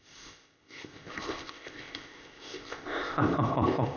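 Handling noises on a large EPO foam RC model airplane: faint rustling, then near the end a quick run of about seven sharp creaks within a second.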